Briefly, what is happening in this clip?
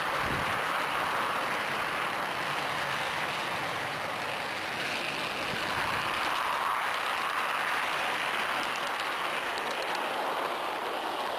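Garden-scale model train rolling along its track, heard from on board. A steady rolling rattle of wheels on the rails swells a little at times.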